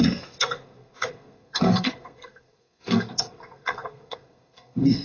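A screwdriver and other hand tools clicking and knocking against metal engine parts: about six short, separate knocks at irregular intervals.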